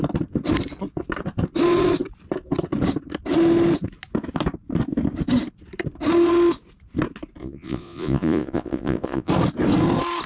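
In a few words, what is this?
cordless drill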